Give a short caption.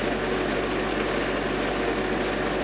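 An engine idling steadily.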